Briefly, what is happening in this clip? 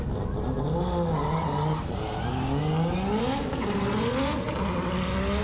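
A car engine revving hard.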